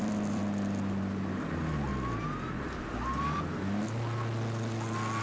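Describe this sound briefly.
Honda Civic's swapped four-cylinder engine (B18C Type R head on a B20 bottom end) heard from inside the cabin, pulling hard with its pitch slowly climbing.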